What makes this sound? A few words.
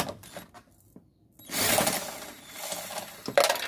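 cordless drill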